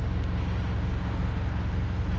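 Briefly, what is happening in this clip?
Daimler OM934 four-cylinder diesel engine of a Wright StreetLite single-deck bus idling steadily with the bus standing still, heard from inside the passenger saloon.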